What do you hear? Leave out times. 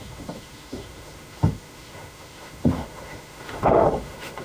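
A series of wooden knocks and thuds as sawn planks and thick green bamboo sections are shifted and set down on a concrete floor.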